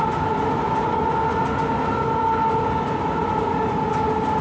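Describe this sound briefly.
Light rail car running along the track, heard from inside the car.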